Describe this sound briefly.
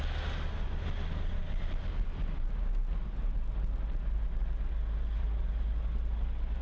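Loud, steady low rumble of a car's engine and tyres heard from inside the cabin while driving along a town street.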